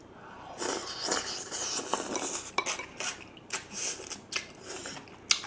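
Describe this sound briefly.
Close-miked eating: a mouthful of spicy braised monkfish and bean sprouts being chewed and sucked in.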